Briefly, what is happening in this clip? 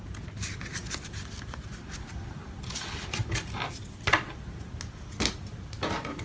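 Baseball trading cards sliding against each other as a stack is flipped through one card at a time.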